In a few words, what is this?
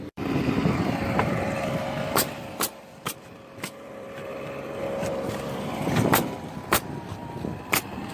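nail gun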